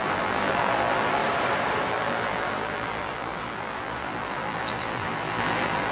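A steady rushing noise like waves washing on a shore fades in after a brief silence, eases slightly midway and swells again near the end.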